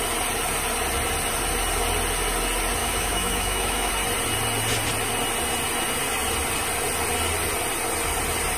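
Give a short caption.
Home-built gas-turbine jet engine running with its afterburner lit.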